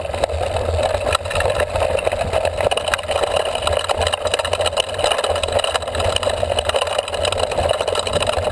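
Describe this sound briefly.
Mountain bike rolling over a dirt trail, heard through a seatpost-mounted camera: a steady rumble of wind and tyres on the ground, with constant small rattles and knocks from the bumps.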